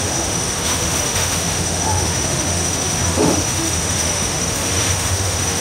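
Insects trilling steadily in a high-pitched, rapidly pulsing drone, with one faint short sound about three seconds in.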